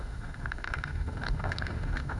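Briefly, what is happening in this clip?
Riding a bicycle along a bumpy trail: wind rumbling steadily on the camera's microphone, with frequent clicks and rattles from the bike.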